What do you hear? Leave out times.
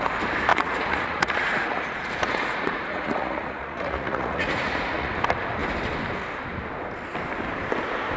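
Ice hockey skates scraping and gliding on the ice.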